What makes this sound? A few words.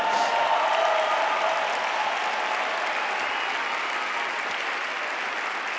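applause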